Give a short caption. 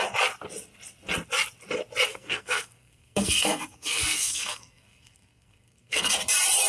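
A spatula scraping and stirring through rice in a steel pot, in irregular runs of quick strokes with short pauses between. This is milk being mixed through the par-cooked pulao rice.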